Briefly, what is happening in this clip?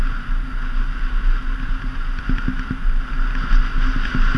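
Wind buffeting a GoPro camera's microphone during a downhill ski run, a steady, rumbling rush, with the sound of skis sliding on packed snow.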